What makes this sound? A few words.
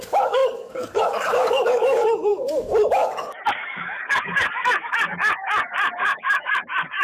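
dog bark recording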